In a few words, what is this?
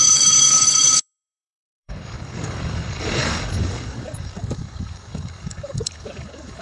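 road traffic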